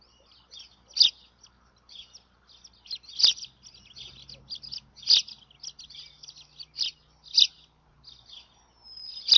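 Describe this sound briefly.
Bald eagle chicks peeping, a high, nearly unbroken chirping as they beg at a feeding. Sharp clicks.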